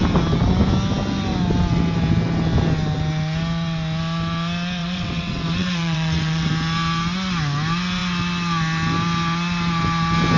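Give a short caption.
Two-stroke chainsaw cutting into the base of a large poplar trunk. The engine is held under load.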